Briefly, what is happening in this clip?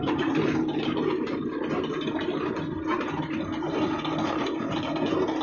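Belt-driven wheat grinder and its line shaft and pulleys running steadily under power from two 18 HP diesel engines, a constant mechanical hum.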